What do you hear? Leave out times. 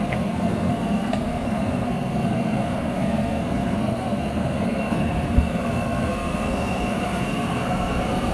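Small electric blower whirring steadily, forcing air through a steel pipe into a backyard aluminium-melting furnace.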